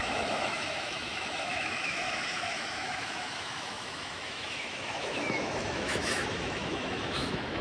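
Shallow river running over rocks: a steady rushing of water, with a few short falling bird calls over it.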